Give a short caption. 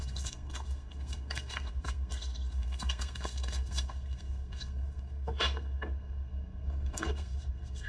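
A deck of tarot cards being shuffled by hand: a quick, continuous run of card snaps and slides.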